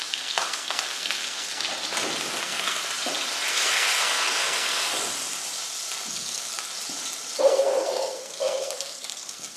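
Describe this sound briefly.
Fish frying in hot oil in a pan over a gas burner: a steady sizzle.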